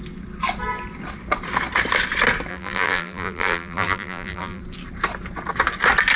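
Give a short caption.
Crisp crunching of grilled softshell crab as it is bitten, chewed and pulled apart by hand, in irregular clusters.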